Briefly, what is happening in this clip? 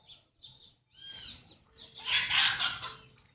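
Small birds chirping repeatedly with short arched calls.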